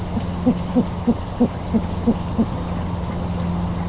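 An owl hooting: a quick run of about eight short, low hoots, about three a second, over a steady low electrical hum.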